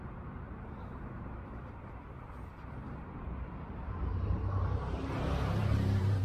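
Alstom Citadis X05 tram standing with its doors shut, its equipment humming steadily; about four and a half seconds in it starts to pull away and the traction drive's low hum and running noise grow louder.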